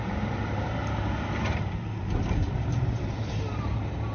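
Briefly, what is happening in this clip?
Mack LEU McNeilus Contender front-loader garbage truck's engine running as it pulls up.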